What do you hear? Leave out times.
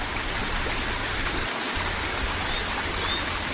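Mountain stream rushing over rocks in a steady, even wash of water.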